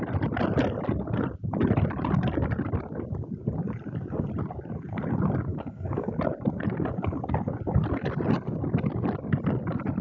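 Boeing CH-47 Chinook tandem-rotor helicopters with their rotors turning before throttle-up, making a rapid, irregular bubbling sound like bubbles in a fish tank.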